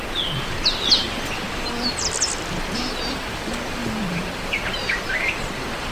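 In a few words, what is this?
bird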